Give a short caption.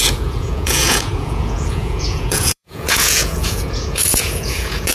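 Arc welding on steel.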